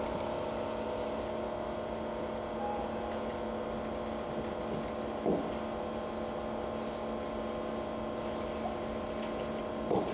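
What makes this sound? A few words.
diesel locomotive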